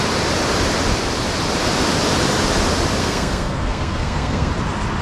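Ocean surf breaking and washing up the sand, with wind buffeting the microphone. About three seconds in it cuts abruptly to a duller, bass-heavy wind rumble.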